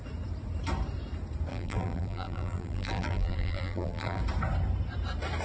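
A glass door knocking and rattling in its frame as a cat paws and pushes against the pane, a few sharp knocks about a second apart over a low steady rumble.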